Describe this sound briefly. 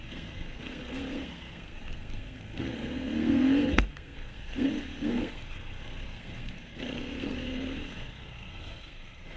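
Off-road dirt bike engine revving up and down with the throttle as the bike rides a rough trail. Now and then there is a sharp knock or clatter from the bike over bumps.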